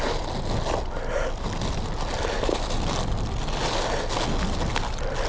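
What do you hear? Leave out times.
Thin plastic takeout bags rustling and crinkling as they are pushed and pressed into a motorcycle tail bag, with a couple of sharp clicks among the handling.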